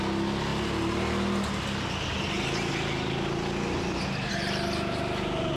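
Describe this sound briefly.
A go-kart's motor heard from onboard while the kart is driven round the track, its pitch stepping up and down with speed through the corners.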